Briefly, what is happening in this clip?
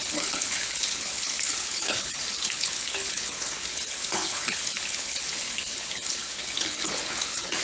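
Samosas deep-frying in hot refined oil in a kadhai on low heat: a steady sizzle, with a slotted metal spoon turning them and clicking against the pan a few times.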